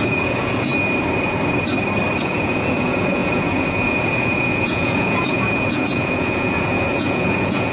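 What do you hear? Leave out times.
Richpeace automatic 3-in-1 single-ply cutting machine running: a steady mechanical hum with a constant high whine, broken by sharp clicks at irregular intervals, about twenty in all.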